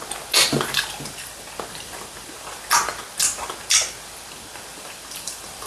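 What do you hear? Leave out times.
A person chewing a mouthful of braised eel and kimchi.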